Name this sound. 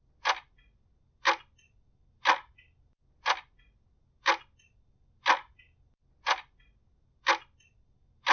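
stopwatch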